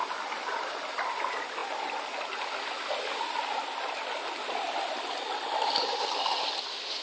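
Steady rushing, water-like noise that swells a little about five and a half seconds in.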